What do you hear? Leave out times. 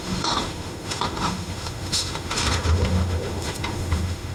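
Irregular light taps and clicks of hands and soft dough against a steel plate as small pieces of dough are pinched off and set down.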